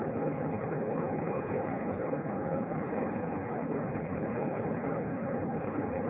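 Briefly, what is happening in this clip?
Airbus A320 jet engines at takeoff thrust heard from inside the cabin: a loud, steady rush with faint steady high tones, through the takeoff roll and into the climb after liftoff.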